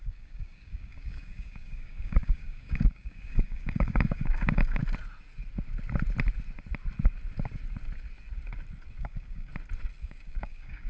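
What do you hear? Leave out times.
Mountain bike descending a rocky trail: wind rumbling on the microphone, with the bike rattling and knocking over rocks and roots.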